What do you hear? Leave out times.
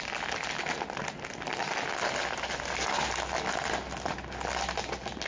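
Plastic sandwich wrapper crinkling as it is handled and peeled open by hand. A run of small crackles.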